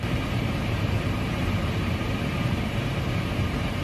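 Steady background rush of an airliner cockpit on the ground, an even airflow-like noise with no distinct tones. It steps up slightly just after the start and then holds.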